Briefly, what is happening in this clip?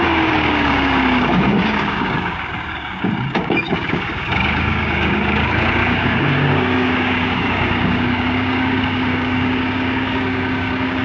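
Massey Ferguson 260 tractor's three-cylinder diesel engine labouring under a heavily loaded trolley.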